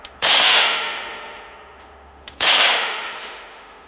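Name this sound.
gunshot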